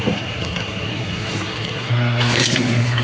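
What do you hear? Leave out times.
Steady low hum of a dam's hydroelectric generators.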